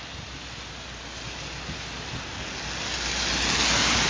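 Tyres hissing on wet asphalt as a car approaches, the spray noise growing steadily louder.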